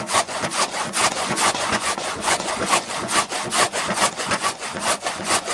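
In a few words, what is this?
hand saw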